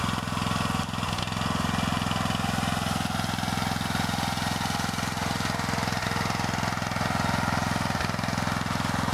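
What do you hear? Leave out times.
Grillo G110 walk-behind tractor's engine running steadily under load as it pushes a buck rake through windrowed hay.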